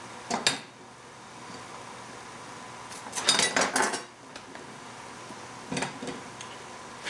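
Kitchenware being handled: sharp clicks and clatter from a plastic hand-held citrus squeezer and dishes, with a short run of clattering about three and a half seconds in and a few lighter knocks after.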